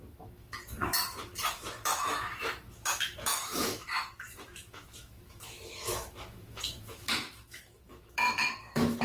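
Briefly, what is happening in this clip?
Metal spoons clinking and scraping against ceramic soup bowls and a metal frying pan as two people eat, in many irregular clicks and knocks.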